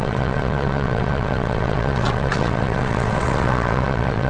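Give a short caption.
Nissan Diesel Space Runner city bus's diesel engine heard from on board: running with the bus moving.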